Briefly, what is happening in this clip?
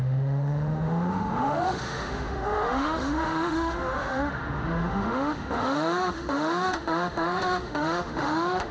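A car engine revved hard over and over.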